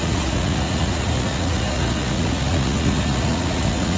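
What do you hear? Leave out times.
A 3-ton-a-day tube ice machine running, its refrigeration compressor giving a steady low mechanical hum.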